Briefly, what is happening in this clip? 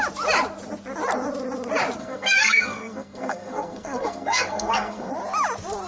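Two-week-old Northern Inuit wolfdog puppies whimpering and squealing.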